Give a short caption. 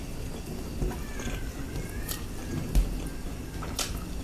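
Close-miked eating sounds: chewing of chicken curry and naan by hand, with scattered wet mouth clicks and smacks.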